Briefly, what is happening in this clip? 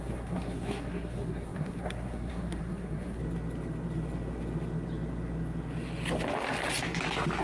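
A plastic bag of potting soil being handled and soil worked into a small terra cotta pot: several bursts of rustling and crinkling.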